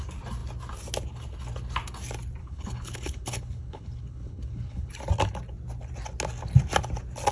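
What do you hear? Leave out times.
Small dog tearing and chewing a cardboard toilet-paper roll to get at the treat tucked inside: scattered soft crinkling, tearing and crunching clicks.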